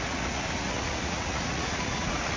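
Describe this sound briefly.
Steady rushing roar of a rain-swollen river pouring over rocky rapids toward a waterfall, with light rain falling.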